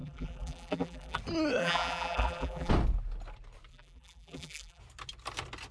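Keys jangling among clicks and knocks of gear being handled, with a short falling squeak about one and a half seconds in and a heavy thud about two and a half seconds in.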